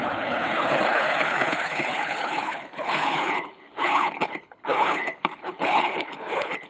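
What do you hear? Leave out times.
Homemade RC tracked vehicle with a Turnigy G32 brushless outrunner motor, running steadily with its motor and tracks driving through mud and water.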